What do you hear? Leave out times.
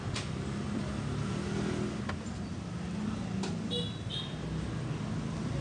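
Steady rumble of street traffic beside the cart, with a few light clicks of a spoon and utensils on a stainless-steel tray.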